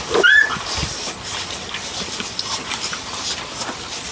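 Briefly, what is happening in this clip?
A pack of bandog puppies chewing and tearing at a ham together, a steady patter of wet smacking and gnawing.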